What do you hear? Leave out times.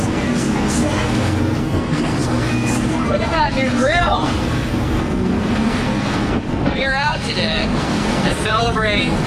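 Three Yamaha 300 V6 four-stroke outboard motors running steadily at cruising speed, with wind buffeting the microphone.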